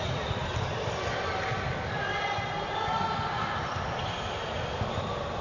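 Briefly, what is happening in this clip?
Volleyball being played in a sports hall: players' voices and calls over a steady din, with the ball struck and bouncing several times.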